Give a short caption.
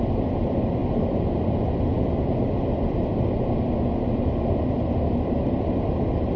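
Steady low rumble of a car's engine and road noise inside the cabin, picked up by a dashcam microphone; the car is stopped and idling for much of it.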